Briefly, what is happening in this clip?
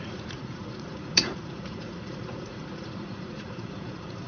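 Metal ladle stirring soup in a frying pan, with scattered sharp clinks and taps against the pan, over a steady low background hum.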